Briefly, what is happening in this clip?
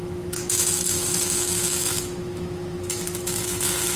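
Stick-welding arc tacking a steel saw blade onto a shovel blade.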